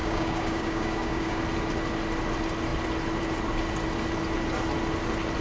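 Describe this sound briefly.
Water running steadily down a 10-inch cleanup sluice over its mats, fed by an 1100-gallon-per-hour pump, with a steady hum underneath.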